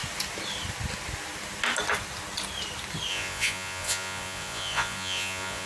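Chopsticks clicking against a ceramic rice bowl while eating: scattered sharp clicks, the loudest a little over a second in. Faint short falling chirps of small birds come and go in the background.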